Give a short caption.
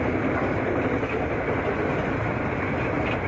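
Steady rolling noise of a long intermodal freight train's container wagons passing on a rail bridge: steel wheels running on the rails.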